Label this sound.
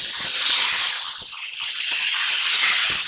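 arc welder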